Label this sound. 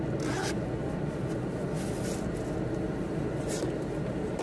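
vehicle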